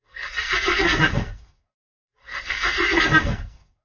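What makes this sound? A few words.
duck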